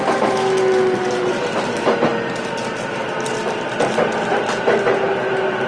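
Running sound of a JR East E233-7000 series electric train, heard from inside its motor car: wheel-and-rail rumble with clicks over rail joints and a few faint steady motor whines. The noise eases off gradually over the seconds.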